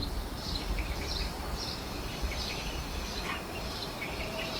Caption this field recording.
Morning in the allotment garden, Recorded with Olympus L11